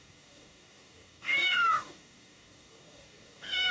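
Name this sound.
cat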